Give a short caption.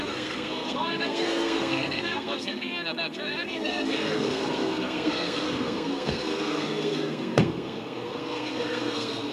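A pack of V8 super late model stock cars racing on an asphalt oval, engine notes rising and falling in waves as cars pass through the turns and down the straights.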